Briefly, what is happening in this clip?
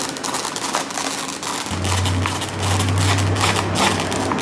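Small screwdriver driving nylon screws through a foam model plane's top hatch into the fuselage: many small clicks with crackling and creaking of foam and plastic.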